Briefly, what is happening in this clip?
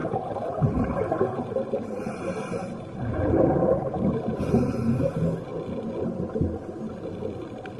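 A scuba diver breathing underwater through a regulator.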